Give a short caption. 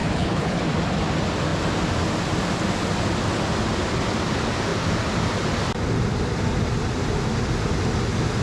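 Mountain creek water rushing over rocks, a loud steady rush.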